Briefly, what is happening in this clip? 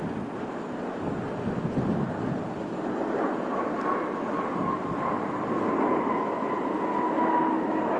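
Jet airliner's engines running loud and steady as it passes close by.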